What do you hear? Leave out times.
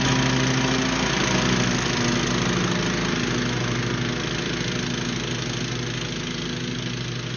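Walk-behind lawn mower (a 1996 Giant Mow running on newly fitted Kevlar deck belts) running steadily while mowing.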